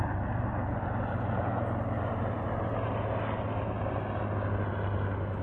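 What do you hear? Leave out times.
Low-flying military helicopters passing overhead.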